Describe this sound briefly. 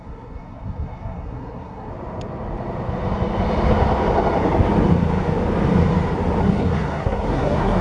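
A CrossCountry Voyager diesel-electric multiple unit passes at speed, its engine drone and wheel-on-rail noise swelling to a peak.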